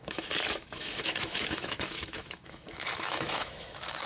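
Paper rustling and crinkling as a sheet of paper and an envelope are handled and turned over, in irregular bursts with small clicks.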